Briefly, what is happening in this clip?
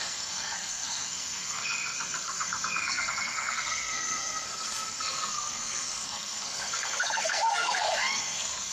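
Outdoor nature ambience: a steady high-pitched insect chirring runs underneath, while birds give repeated short trilled calls.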